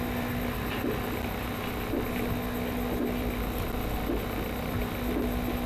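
Steady low hum and rumble of background noise, with a soft short pulse repeating about once a second.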